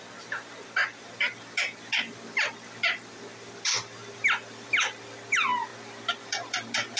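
Rose-ringed parakeet calling for food: a string of short calls, each falling in pitch, spaced irregularly and coming faster, about three a second, near the end.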